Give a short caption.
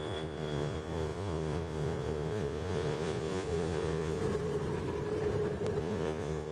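SU42 diesel locomotive hauling a passenger train approaches and passes close by.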